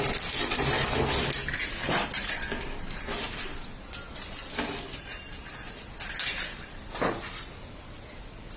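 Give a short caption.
Metal pizza-cutter wheel cutting through crisp pan-fried katmer pastry on a wooden board.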